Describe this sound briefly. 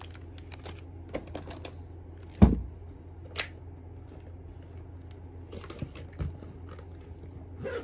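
Small items being handled and set down on a table: scattered rustling, light clicks and taps.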